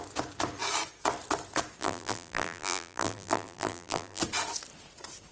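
Knife chopping green onions on a plastic cutting board: quick, even strokes about four a second, each a sharp knock of the blade on the board, stopping near the end.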